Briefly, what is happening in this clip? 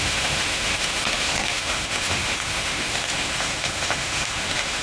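Diced pork face frying in oil in a wok: a steady sizzle with scattered pops and crackles.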